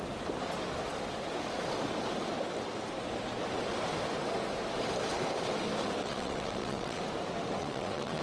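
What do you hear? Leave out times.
Steady wash of breaking surf and choppy water with wind buffeting the microphone.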